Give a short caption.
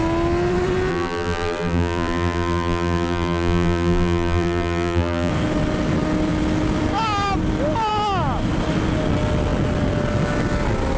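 BMW S1000 sport bike's inline-four engine running at road speed.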